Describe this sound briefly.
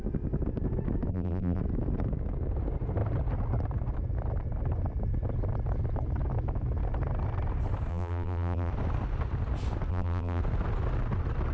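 Loud, steady wind noise buffeting the microphone of a rider on a BMW C-Evolution electric scooter as it gathers speed to highway pace; there is no engine note, only the rush of air and road.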